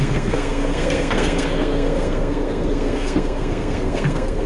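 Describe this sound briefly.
Mercedes-Benz Citaro G C2 articulated bus's diesel engine idling steadily while the bus stands, with a few light clicks.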